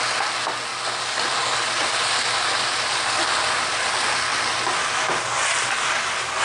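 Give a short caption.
Chicken, peanuts and green onions sizzling in a wok while a wooden spatula stirs and tosses them, with a few short clicks and scrapes of the spatula against the pan.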